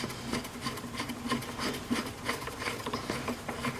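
A hand tool rasping and scraping in the wooden end of an archtop guitar body, working the endpin hole that will take an endpin jack. It makes uneven short scraping strokes, several a second.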